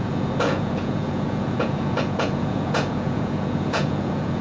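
About eight sharp clicks at irregular intervals, over a steady low hum.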